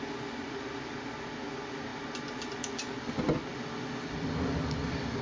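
Trane 90%-plus gas furnace running its inducer fan with a steady hum; after a few light clicks, the burners light off with a short surge about three and a half seconds in, followed by a low burner rumble.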